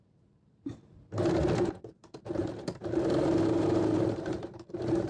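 Domestic sewing machine stitching a waistband joint seam. A click comes about half a second in, then the machine runs in a few short stretches with brief stops, a steady hum under the needle's chatter, and it stops right at the end.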